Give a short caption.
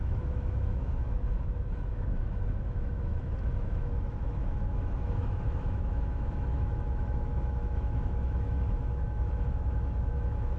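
Volvo semi-truck driving at highway speed: a steady low engine drone and road rumble, with a few faint steady whining tones held throughout.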